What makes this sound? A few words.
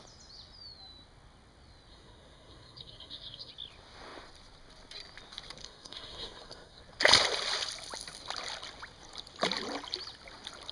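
fish splashing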